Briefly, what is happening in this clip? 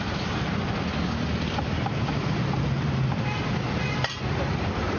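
Steady low rumble of road traffic.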